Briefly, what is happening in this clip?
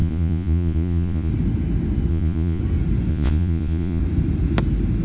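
Steady low rumble of an airliner's engines and airflow heard inside the passenger cabin during descent, even in level throughout.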